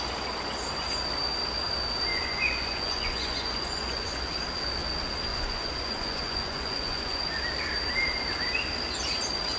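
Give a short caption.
Outdoor countryside ambience: a steady high-pitched insect drone over an even hiss.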